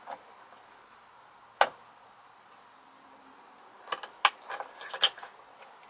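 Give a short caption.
Sharp plastic clicks and taps as wiring connectors are plugged into a new driver's airbag module and the module is handled at the steering wheel hub. They come in small clusters.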